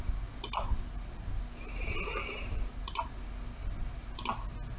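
Computer mouse and keyboard clicks: a few sharp clicks, some in quick pairs, spaced a second or more apart.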